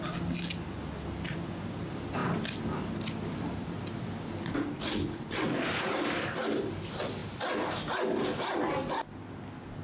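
Butcher's knife being honed on a steel: a quick run of loud scraping strokes, about three a second, that stops suddenly near the end. Before it, a boning knife slicing and scraping through beef fat and connective tissue.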